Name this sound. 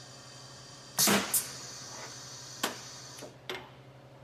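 filling machine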